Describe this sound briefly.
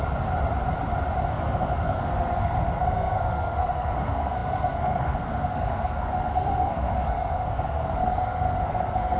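TriMet MAX light rail train running, heard on board.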